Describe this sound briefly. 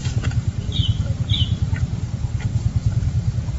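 A hen pecking and scratching in dry leaves and grass: faint scattered light clicks over a low rumble.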